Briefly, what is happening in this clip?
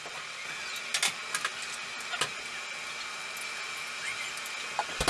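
Scattered clicks and knocks.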